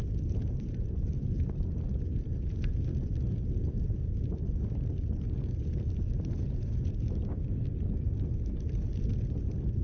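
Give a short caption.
Steady low rumble of wind buffeting the microphone, mixed with bicycle tyres rolling on a gravel towpath, with scattered small clicks of grit under the wheels.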